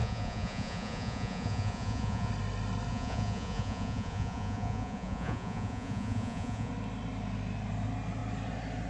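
JCB tracked excavator's diesel engine running steadily as the arm digs into and lifts wet mud.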